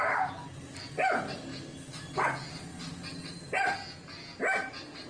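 Shih Tzu barking: five short, sharp barks about a second apart, the first the loudest and longest.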